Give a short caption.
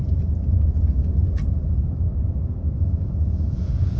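Low rumble of a moving car heard from inside the cabin.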